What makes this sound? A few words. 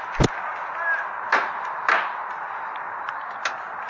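airsoft gun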